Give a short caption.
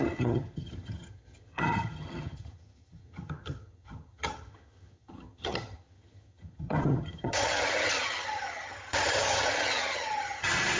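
Wooden boards knocking and clattering on a workbench as they are handled: sharp, loud knocks throughout.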